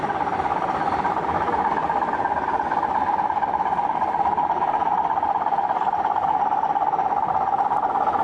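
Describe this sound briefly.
Pair of model Class 20 diesel locomotives running on the layout, giving a steady whirring running noise.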